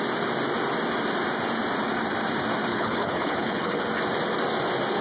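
Steady mechanical hum with an even hiss, unchanging in level.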